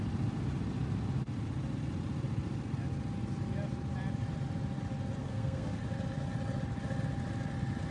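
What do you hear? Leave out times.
Gravely garden tractor engine running steadily and loud, close by.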